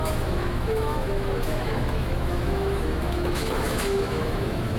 Banqiao Station, New Taipei City, Taiwan - Walking in the station hall
Walking in the station hall
Sony PCM D50+ Soundman OKM II
20 June 2012